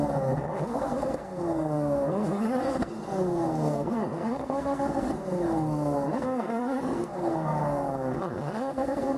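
Ford Fiesta RS WRC's turbocharged four-cylinder engine revving hard over and over, each burst rising sharply then sagging, about every two seconds, as the car, stuck off the road against the banking, tries to drive itself free.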